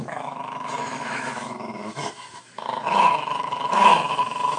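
Small terrier growling in a long, continuous engine-like rumble as its ears are worked like a motorbike throttle. It breaks off briefly about two seconds in, then comes back louder, swelling twice like revs.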